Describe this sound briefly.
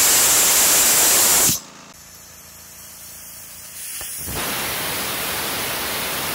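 Homemade arcjet thruster test firing on compressed air: the air jet hisses loudly out of the nozzle while the arc burns away the graphite electrode. It comes in three loud bursts that start and stop abruptly.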